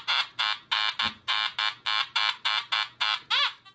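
Nokta Makro Anfibio Multi metal detector sounding a rapid, regular series of short buzzy tones, about three or four a second, with one sweeping tone near the end. This is the low-ID 'grunt' that its Gen Delta all-metal mode gives for target IDs of 15 or under the tone break.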